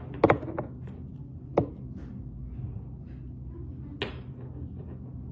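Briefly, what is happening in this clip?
Hands working a small cable splice with side cutters and tape: scattered sharp clicks, snips and rustles come in short clusters with pauses between them. A steady low hum runs underneath.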